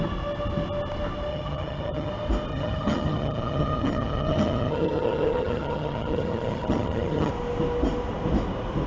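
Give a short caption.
Southeastern electric multiple unit pulling through the station.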